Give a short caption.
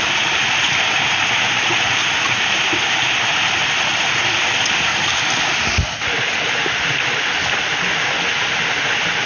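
Steady rushing water of a small waterfall and rocky stream.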